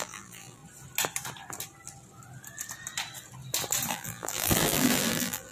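Alexandrine parakeets moving about a wire cage: scattered clicks and scratches, a faint rising note near the middle, and a louder rustling burst about four and a half seconds in.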